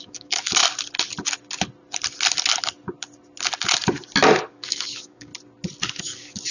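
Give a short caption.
Foil trading-card pack wrappers crinkling and being snipped open with scissors, in a string of short crackly bursts with brief pauses between them.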